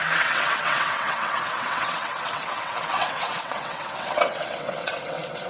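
Thin rice-flour batter for neer ghavne sizzling on a hot, oiled iron griddle just after it is poured, a dense hiss that slowly eases as the crepe sets and bubbles.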